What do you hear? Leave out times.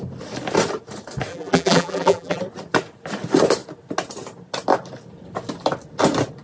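Utility knife cutting along the packing tape on a cardboard parcel box: an irregular run of short scratching and scraping strokes.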